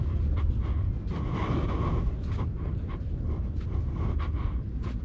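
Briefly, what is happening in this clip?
Footfalls on sand and hard panting from someone moving fast, over a steady rumble of wind on the microphone.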